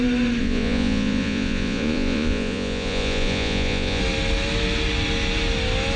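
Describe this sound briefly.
Several sport motorcycle engines revving on a freeway, their overlapping tones climbing and dropping repeatedly as the riders roll on and off the throttle and shift gears.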